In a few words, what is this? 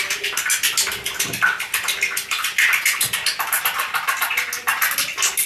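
bathwater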